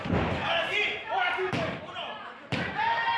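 Wrestlers' bodies slamming onto a ring mat: three heavy thumps, roughly a second apart, under shouting voices from ringside.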